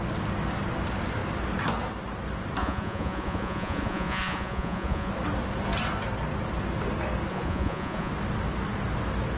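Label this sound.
ladle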